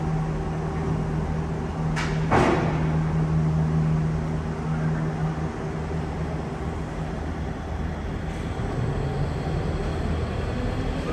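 EMD GP38-2 diesel locomotive's 16-cylinder two-stroke engine running at low throttle as the unit moves slowly, a steady low hum. Two sharp knocks come about two seconds in.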